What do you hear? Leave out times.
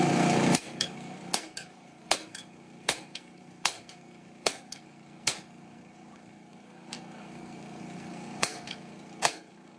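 A workshop machine runs steadily.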